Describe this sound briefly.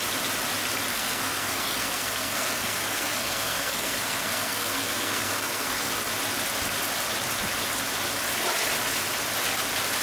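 Chicken and vegetables for sweet and sour chicken sizzling in a frying pan: a steady frying hiss.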